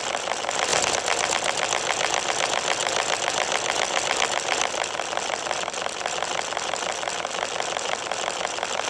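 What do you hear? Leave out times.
Hand-cranked Lego Technic model of an inline two-cylinder diesel engine being run.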